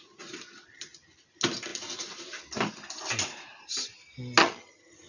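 Irregular clicks, knocks and light clatter of parts being handled at a car's open boot-lid switch recess, several separate knocks about a second apart.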